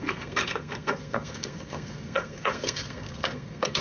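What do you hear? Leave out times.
A small metal L bracket being handled and fitted against a wooden caster board: scattered light clicks and metal-on-wood taps.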